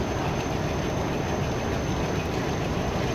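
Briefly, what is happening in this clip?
High-speed rotogravure printing press running at a steady speed: an even, continuous machine noise from its turning rollers and drive, with a faint steady high whine above it.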